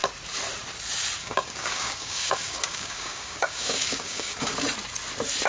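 Dry breadcrumbs rustling and pattering as hands scoop and toss them on a stainless steel tray. Five sharp clicks stand out at uneven intervals over the rustle.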